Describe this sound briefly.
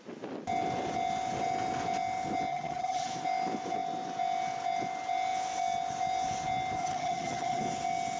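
Kintetsu Minami Osaka Line commuter train passing over a level crossing, its wheels clattering over the rail joints.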